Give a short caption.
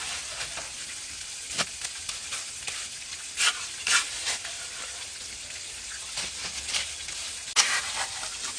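Steel trowel scooping and spreading wet cement mortar onto a brick rim, in irregular short scrapes and taps of metal on gritty mortar and brick, with a few longer scraping passes.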